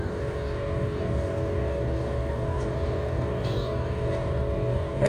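A steady engine hum at an unchanging pitch, as from a motor running at constant speed some way off.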